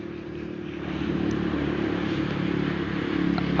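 A motor vehicle's engine running steadily as it passes, growing louder over the first couple of seconds and then holding.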